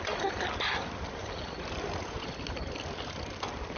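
Bicycle being ridden: steady rumble of wind on the microphone and rolling tyres, with a few scattered mechanical clicks and rattles from the bike.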